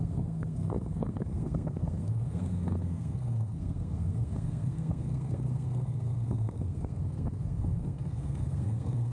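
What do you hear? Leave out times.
KTM 390 Adventure's single-cylinder engine running on the move, its note rising and falling several times, with wind noise over the microphone.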